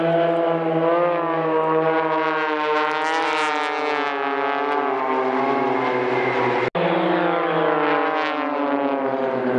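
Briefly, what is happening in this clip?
Extra 300 aerobatic aircraft flying in close formation overhead, their piston engines and propellers droning with pitch that rises and falls as they maneuver.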